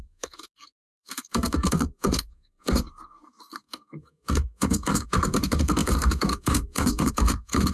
Typing (HP laptop)
Me typing on the keyboard of this very laptop from which I am uploading this sound. Recorded with HQ Recorder for the iPhone.
typing, keys, office, computer, tech, messaging, key, text, keyboard, pc, Lenovo, technology, message